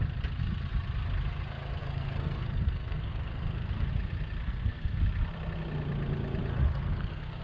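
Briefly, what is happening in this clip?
International 234 compact tractor engine running steadily while the front-end loader lifts and dumps fill, its level swelling and easing a little with the load. A few short clicks sound over it.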